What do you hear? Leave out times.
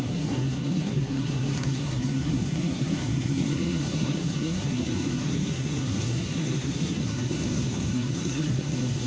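Steady cabin roar of a jet airliner in flight, heard from inside the cabin at a window seat over the wing. It is a deep, even rushing noise from the engines and the airflow.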